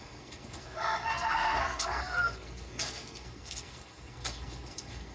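A rooster crows once, starting about half a second in and lasting about a second and a half. A few faint sharp clicks follow.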